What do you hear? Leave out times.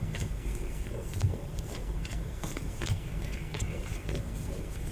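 Baseball trading cards being slid one by one off a handheld stack, giving soft irregular clicks and card-on-card slides over a low steady hum.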